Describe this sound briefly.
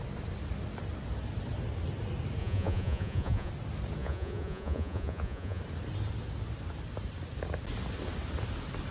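A steady, high-pitched chorus of insects chirring in the vegetation, over a low rumble of wind and handling noise on a moving handheld microphone.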